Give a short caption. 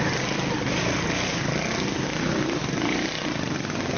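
Off-road enduro motorcycle engines revving as bikes ride one after another through a muddy woodland section, the engine pitch rising and falling with the throttle.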